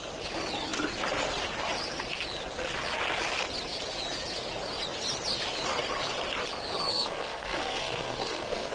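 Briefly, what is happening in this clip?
Wild birds chirping and calling on and off over a steady outdoor hiss.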